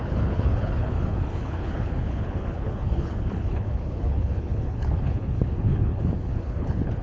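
City street sound picked up from a moving bicycle: a steady low rumble of wind on the microphone mixed with passing traffic, with a few faint ticks.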